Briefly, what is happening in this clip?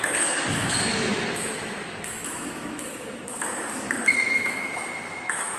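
Table tennis rally: the celluloid-type ball clicking off the rubber-faced paddles and bouncing on the table, each hit a sharp click with a short ringing ping, about a dozen strikes at irregular spacing, echoing in a large hall.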